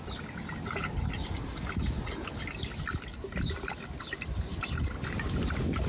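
A wooden stick stirring liquid in a glass pitcher: quiet wet sloshing with many small clicks and taps of the stick against the glass.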